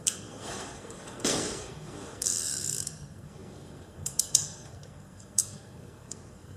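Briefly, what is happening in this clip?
Harrington & Richardson 949 nine-shot .22 revolver being reloaded by hand: scattered metallic clicks as its cylinder is turned.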